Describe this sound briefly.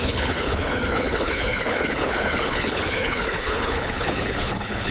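Amtrak passenger train passing close at track speed.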